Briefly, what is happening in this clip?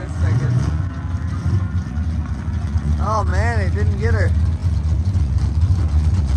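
A supercharged manual car and a motorcycle at a drag strip start line, engines held at steady revs.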